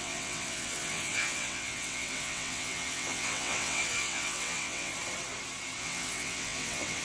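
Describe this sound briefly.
Large vertical band saw running and ripping timber: a steady hissing noise.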